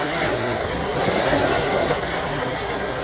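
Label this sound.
wind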